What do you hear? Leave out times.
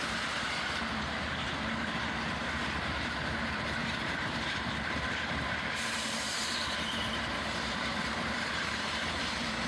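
A long freight train rolling across a steel railway bridge: a steady rumble of locomotives and wagons with a constant low engine drone.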